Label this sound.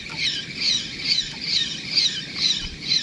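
fishing reel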